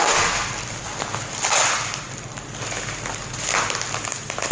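Plastic bubble-wrap packaging crinkling and rustling as it is pulled open by hand, in four short crackly bursts, the loudest at the very start.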